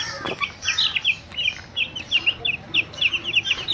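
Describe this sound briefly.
Birds chirping.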